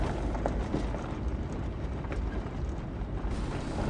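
A car driving slowly, heard as a low, steady rumble of road and engine noise with a few faint ticks.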